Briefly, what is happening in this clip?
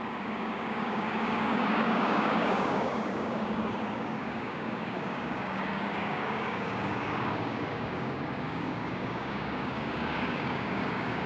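A convoy of fire engines and fire brigade vans driving past one after another, engines and tyres rising and falling as each vehicle goes by.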